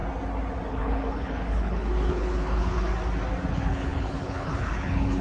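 A vehicle engine running steadily, a low rumble under a faint steady hum.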